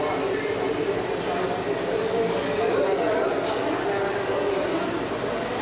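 Indistinct chatter of many people in a busy coffee shop, a steady murmur of overlapping voices with no single clear speaker.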